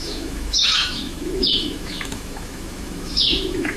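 Birds chirping faintly in the background: a few short, high chirps falling in pitch, at uneven intervals.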